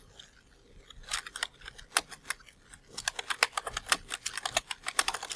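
Typing on a computer keyboard: a quick, irregular run of key clicks starting about a second in.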